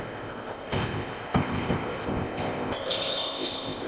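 Basketball bouncing on a gym floor as a player dribbles up the court, with several separate bounces, and short high sneaker squeaks from players running about three seconds in.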